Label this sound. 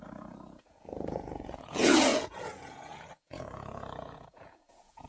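watch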